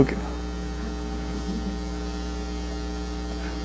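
Steady electrical mains hum, a low buzz made of several even, unchanging tones, following the brief tail of a man's laugh right at the start.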